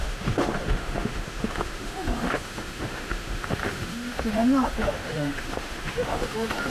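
Footsteps walking down a jungle trail, a few sharp steps standing out over a steady faint hiss, with faint distant voices in the middle.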